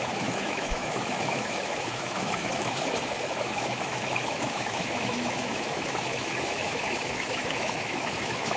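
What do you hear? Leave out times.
Shallow rocky stream running steadily, a continuous rush and trickle of water.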